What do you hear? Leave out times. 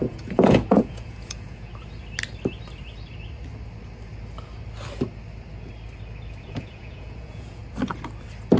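Small spring clamps being clipped onto a steel brake band and set down, knocking and clicking against the metal.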